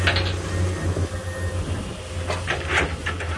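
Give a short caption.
Komatsu PC210 hydraulic excavator's diesel engine running steadily.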